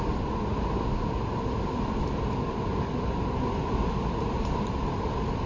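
Steady wind rumble on the microphone, with a few faint clicks.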